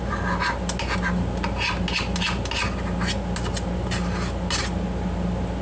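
Grated orange zest being scraped and tapped out of a small dish into a mixing bowl: a run of light scrapes and clicks, a few a second, that stops about four and a half seconds in. A faint steady hum lies underneath.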